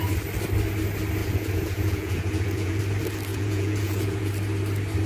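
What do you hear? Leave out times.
A steady low mechanical hum, like a fan or small motor running.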